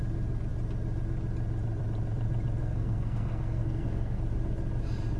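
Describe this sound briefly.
Car engine idling steadily with a low hum while the vehicle stands still.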